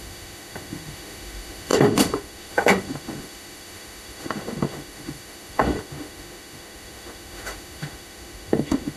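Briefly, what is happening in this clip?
Irregular small clicks, taps and knocks of a hand tool working at the seat-sensor fitting in a riding mower's plastic fender.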